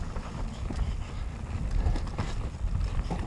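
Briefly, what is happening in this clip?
Wind buffeting the microphone of a mountain bike descending a rough trail at speed, with scattered sharp knocks and rattles from the bike over roots and rocks.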